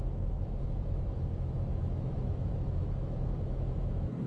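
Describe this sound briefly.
Steady road and engine rumble heard from inside a moving vehicle's cabin at highway speed.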